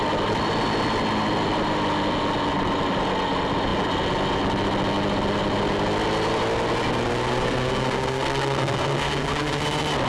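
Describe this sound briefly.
Honda VFR400 race bike's V4 engine running hard, with rushing wind on an onboard camera.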